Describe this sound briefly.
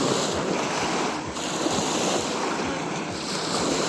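Small waves washing onto a sandy shore: a steady hiss of surf that swells and eases, with wind on the microphone.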